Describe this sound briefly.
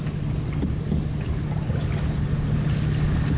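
Small boat under way on a river: water washing against the hull over a steady low hum, with wind on the microphone.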